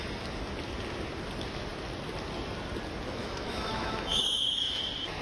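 Steady noise of a large training hall, then a bit over four seconds in a high, steady signal tone sounds for about a second.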